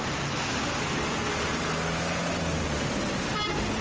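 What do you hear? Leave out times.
Wet city street in the rain.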